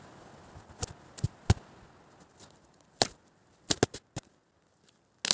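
Dead wood cracking and snapping as a piece is broken off a fallen log by hand: about eight separate sharp cracks, the loudest about one and a half, three and five seconds in.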